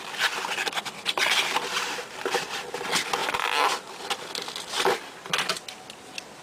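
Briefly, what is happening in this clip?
Cardboard toy box and the plastic packaging inside it being handled and worked open: scraping, crinkling and sharp clicks and knocks.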